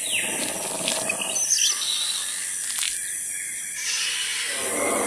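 Bird-like chirps and calls, with a falling call near the start and a sharp click about three seconds in; a fuller, rushing sound comes in about four seconds in.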